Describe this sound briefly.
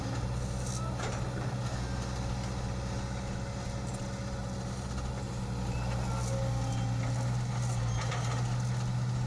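Heavy equipment's diesel engine running steadily with a low, even drone.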